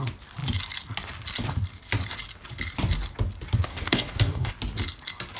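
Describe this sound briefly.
A cocker spaniel's claws clicking and scrabbling on a hard floor, with dull thumps, as it is swung around in a tug-of-war game.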